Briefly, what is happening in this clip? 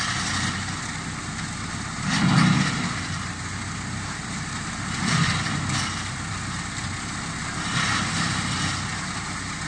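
Crane-fed wood chipper's engine running steadily at a distance.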